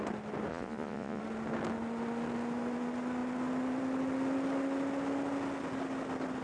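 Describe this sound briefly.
Kawasaki ZX10R's inline-four engine at a steady cruise, with wind gusting on the microphone.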